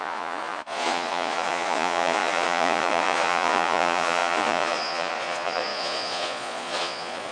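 Hanshin Main Line electric train running past on curved track, wheels rumbling over the rails. A high wheel squeal sets in about four and a half seconds in as it takes the curve. The sound cuts off abruptly about a second in, then comes back louder.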